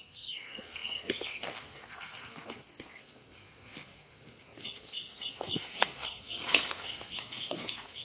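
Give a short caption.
Steady high-pitched drone of insects in swamp forest.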